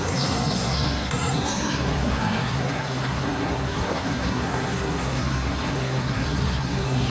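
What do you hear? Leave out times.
Steady rushing of a fast-flowing river.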